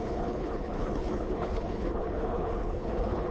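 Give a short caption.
Sondors MadMods electric moped ridden along a bumpy dirt trail.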